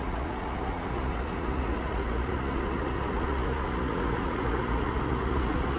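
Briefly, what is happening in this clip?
Fire trucks rolling slowly in a line, their engines rumbling steadily.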